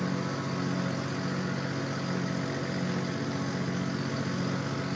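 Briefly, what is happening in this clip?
Tractor diesel engine running.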